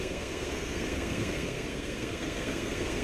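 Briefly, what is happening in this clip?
Helicopter in flight heard through a GoPro Hero3 mounted on the outside of the airframe: a steady, loud rush of rotor and engine noise with a thin high whine over it.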